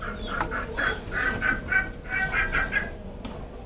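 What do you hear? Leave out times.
A bird calling in a quick run of short repeated notes.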